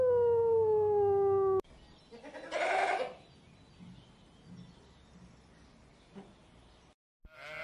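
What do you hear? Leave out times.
A wolf howling, one long call that falls slowly in pitch.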